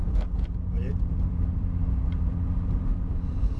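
Venturi 260LM's turbocharged V6, heard from inside the cabin, running steadily at low revs as the car cruises gently.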